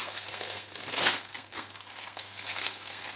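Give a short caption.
Sheet of baking paper rustling and crinkling as it is handled.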